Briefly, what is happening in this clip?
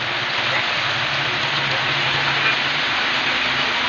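Pork and potatoes in sauce sizzling steadily in a wide metal pan, over a low steady hum.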